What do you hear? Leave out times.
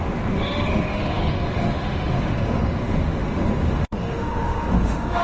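Interior running noise of a Meitetsu 2200 series electric train: a steady rumble from the wheels and running gear, with scattered clicks.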